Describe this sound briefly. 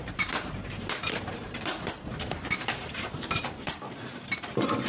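Hammer striking red-hot steel on a steel anvil while forging an axe head.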